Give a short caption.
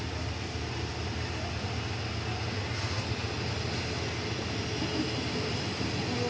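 A Thai passenger train's coaches rolling past along the platform track as the train pulls out of the station: a steady low rumble that grows gradually louder as it gathers speed.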